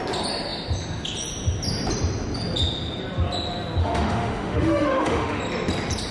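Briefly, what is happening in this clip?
Live basketball play in a gym hall: a ball bouncing on a hardwood court, sneakers squeaking and players calling out to each other.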